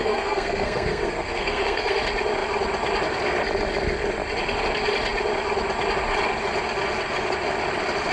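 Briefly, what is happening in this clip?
Propeller-plane engine running steadily at a constant pitch. It swells briefly.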